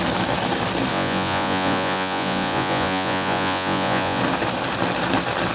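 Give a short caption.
Steady hiss of falling rain, an even wash of noise with no single drops standing out.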